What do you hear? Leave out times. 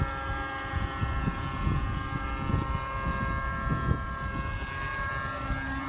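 Raptor 50 Titan nitro RC helicopter flying: its two-stroke glow engine and rotors whine steadily, the pitch gliding up and down as the helicopter moves about. Strong wind gusts rumble on the microphone underneath.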